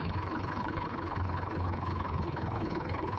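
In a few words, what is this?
tractor engine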